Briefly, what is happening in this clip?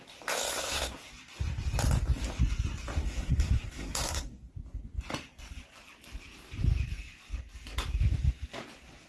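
A small dog playing rough with a plush toy on a ribbon: scuffling and rustling as it tugs and shakes the toy.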